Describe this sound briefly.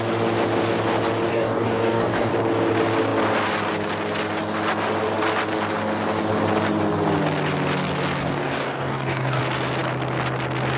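Airboat's engine and propeller running loud at speed.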